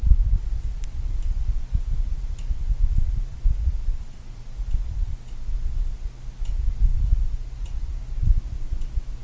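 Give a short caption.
Low steady hum and uneven rumble of room noise, with a few faint, scattered ticks.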